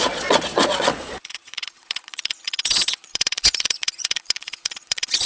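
Cleaver chopping young tamarind leaves on a wooden chopping board: a few sharp chops in the first second or so, then quick, lighter chopping taps.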